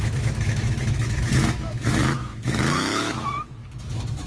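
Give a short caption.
Chevrolet Monte Carlo SS V8 running as the car rolls slowly by and pulls away.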